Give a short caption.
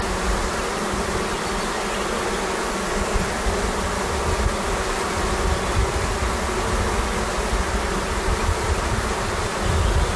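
Steady hum of a honeybee swarm clustered on the front of a nucleus hive.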